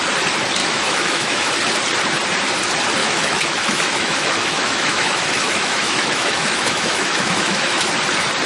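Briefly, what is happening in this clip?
Shallow rocky forest stream running steadily.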